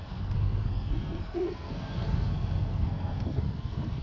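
Low, uneven rumble of road vehicles, with a brief tone about one and a half seconds in.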